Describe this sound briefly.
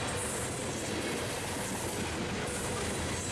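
Freight cars of a long mixed freight train rolling by at a level crossing: steady wheel-on-rail noise with clickety-clack over the rail joints and some thin wheel squeal.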